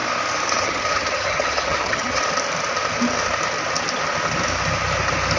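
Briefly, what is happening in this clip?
Mahindra Bolero pickup truck's engine running as the truck works its way through deep mud.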